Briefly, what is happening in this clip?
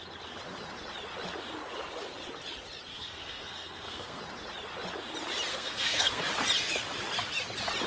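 Small waves lapping on a sandy shore, the shallow water fizzing and crackling as it washes over the sand.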